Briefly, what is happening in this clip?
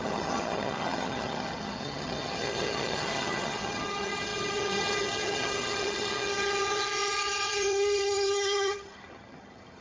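Convoy trucks and a coach driving past, sounding their horns.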